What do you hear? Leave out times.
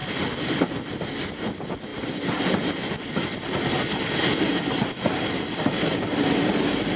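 Steam train under way, heard from aboard: the SECR P class tank locomotive working ahead, with steady wheel and rail running noise.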